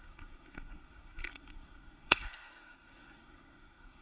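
A single shotgun shot a little past two seconds in, a sharp crack with a short ringing tail, preceded by a few lighter knocks and rustles.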